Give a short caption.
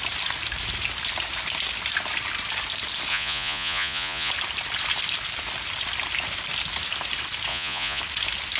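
Steady rain falling on leaves, with many single drops ticking sharply against the hiss.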